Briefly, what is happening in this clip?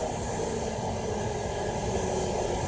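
Meitetsu limited express electric train pulling into a station platform: a steady rumble of wheels and motors that grows slowly louder as it approaches.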